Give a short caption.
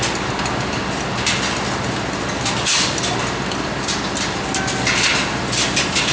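Heavy machinery running steadily during crane counterweight removal.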